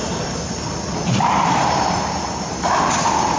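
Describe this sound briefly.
Racquetball play.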